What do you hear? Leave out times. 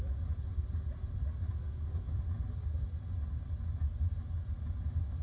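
Wolves howling in long drawn-out calls that glide up and down.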